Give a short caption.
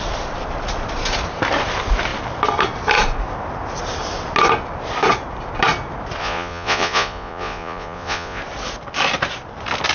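A run of irregular sharp knocks and clinks of hard objects, some with a short ring, over a steady wind-like hiss.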